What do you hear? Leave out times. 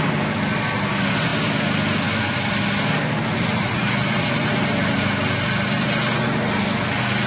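Band saw cutting machine for tissue paper rolls running with a steady hum and hiss.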